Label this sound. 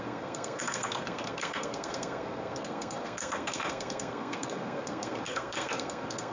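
keyboard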